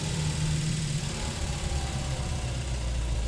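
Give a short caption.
Triumph TR3's four-cylinder engine running as the car is driven, its note climbing in pitch as it accelerates and dropping back between climbs, several times over.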